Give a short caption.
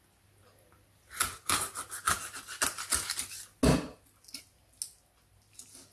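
Knife cutting raw chicken on a wooden cutting board.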